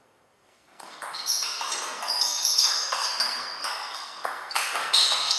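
Table tennis rally starting about a second in: the celluloid ball clicking off the bats and the table in quick succession, with rubber-soled shoes squeaking on the hall floor as the players move.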